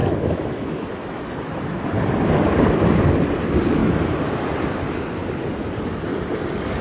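Sea waves surging and breaking against rocks at the shoreline, a steady rushing wash that swells a little under three seconds in.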